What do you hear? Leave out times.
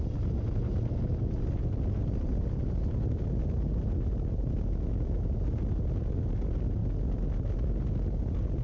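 Harley-Davidson Road Glide's V-twin engine running steadily at road speed, heard as a low, even rumble mixed with wind buffeting on the mounted camera's microphone.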